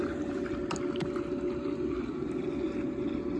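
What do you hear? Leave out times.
Pool pump running steadily.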